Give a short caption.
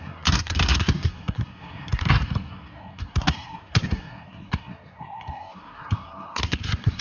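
Black-powder muskets firing in a ragged, continuous volley, many shots overlapping with no pause, with men's voices yelling over the gunfire.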